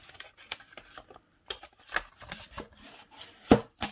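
A cardboard slipcover being slid back over a plastic Blu-ray case: cardboard rubbing and scraping against plastic, with light clicks and taps. A sharp click comes near the end, followed by another.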